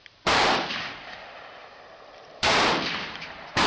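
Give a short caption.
Three loud gunshots.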